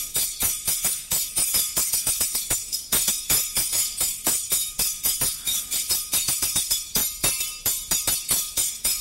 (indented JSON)
{
  "title": "maison, Rue LIB, Dakar, Senegal - scissor boiy",
  "date": "2020-03-05 14:16:00",
  "latitude": "14.71",
  "longitude": "-17.46",
  "altitude": "28",
  "timezone": "Africa/Dakar"
}